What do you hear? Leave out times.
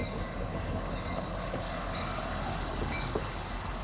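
Railroad crossing warning bell ringing over and over, with flashing signals active, over a steady rumble.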